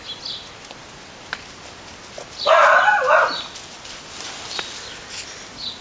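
A Welsh Springer Spaniel puppy barks once, a short burst about three seconds in.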